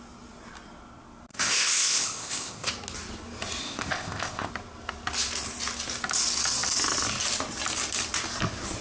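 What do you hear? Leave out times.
Red backing tape being peeled off the adhesive strip of a collapsible shower water dam, with crinkling of the plastic film and handling noise as the strip is pressed onto the tile floor. There are a few sharp knocks against the tile.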